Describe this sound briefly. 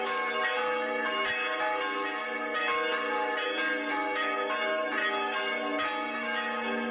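Church bell rung by hand with a rope, ringing steadily with strokes following one another in quick succession, heard up close inside the wooden belfry.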